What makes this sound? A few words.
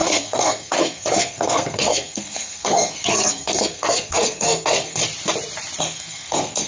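ladle stirring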